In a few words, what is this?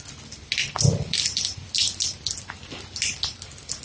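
dripping water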